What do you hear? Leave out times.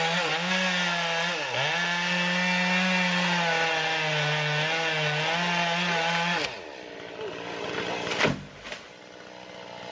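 Petrol chainsaw cutting into a gum tree trunk at high revs.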